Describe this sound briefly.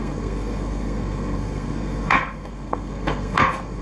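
Plastic bench scraper chopping roasted sweet chestnuts, its edge knocking down on a wooden board. The chops are irregular and sharp.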